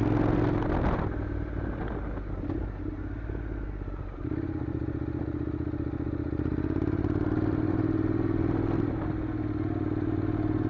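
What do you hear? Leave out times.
Honda NC700's parallel-twin engine running under way on a gravel track.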